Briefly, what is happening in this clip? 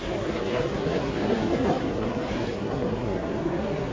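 Ocean surf.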